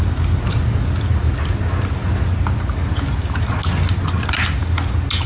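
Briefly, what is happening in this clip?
Close-miked chewing of crispy roast pork, with wet mouth sounds and small crunches, over a steady low hum.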